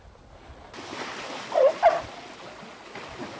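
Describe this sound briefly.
Water splashing and sloshing as an Asian elephant wades through an icy pool.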